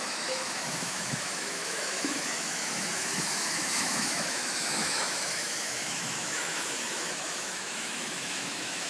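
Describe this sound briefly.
High-pressure car-wash wand spraying water onto a bus body: a steady hiss.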